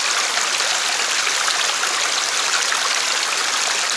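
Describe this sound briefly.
Shallow creek running over rocks: a steady rushing of water.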